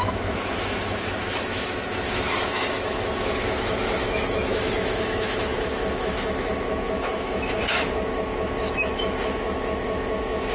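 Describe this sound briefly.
EMD 567 V16 diesel prime mover of a GP9RM road-switcher running, getting louder as the locomotive moves a covered hopper car along the track with wheels rolling on the rails.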